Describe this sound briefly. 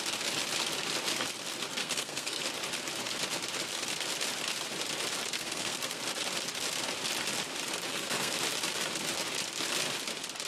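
Heavy rain beating on a car's roof and windshield, heard inside the cabin as a loud, steady, dense patter of countless drops.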